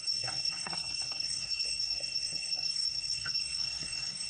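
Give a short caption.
Steady high-pitched insect drone, with a few faint ticks and taps.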